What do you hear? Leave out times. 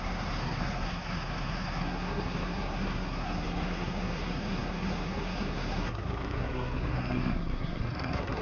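Heavy vehicle engine running steadily, its sound changing abruptly a few times.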